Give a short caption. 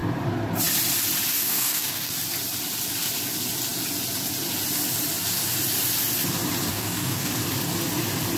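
Vegetables frying in hot oil in a nonstick frying pan.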